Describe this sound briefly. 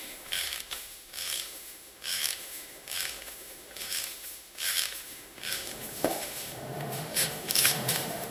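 Ratchet drawing down a connecting-rod cap bolt on an LS V8 engine block.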